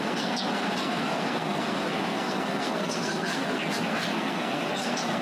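Wild birds in coastal trees giving many short, high chirps and twitters, busiest a little past the middle, over a steady background rush of distant surf.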